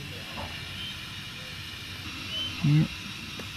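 Low outdoor background noise with a soft low rumble, and a few faint short high chirps a second or so apart.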